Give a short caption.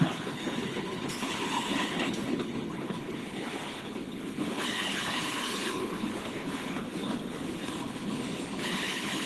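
GMTX 9014 diesel locomotive rumbling past slowly at close range, pulling freight cars that roll by after it with wheels clicking over the rail joints.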